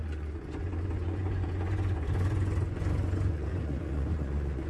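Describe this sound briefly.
Powertrac Euro 50 tractor's diesel engine running steadily as the tractor drives along.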